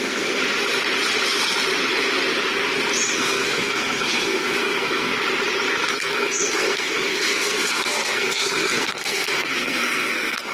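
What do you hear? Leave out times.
Dry leaf litter crackling and rustling now and then as macaques shift about on it, over a steady outdoor background hiss.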